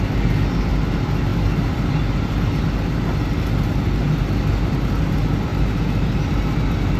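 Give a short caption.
Steady low rumble of an ICE 4 (class 412) electric high-speed train pulling slowly out of a station at a distance.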